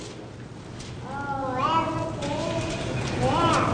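A faint, higher-pitched voice speaks softly from farther off in the room, about a second in and again near the end, in an otherwise quiet pause.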